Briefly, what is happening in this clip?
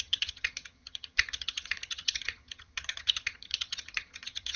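Fast, continuous typing on a Sirius mechanical keyboard with lubed Gateron Yellow linear switches, a POM plate and GMK keycaps: a dense run of keystrokes.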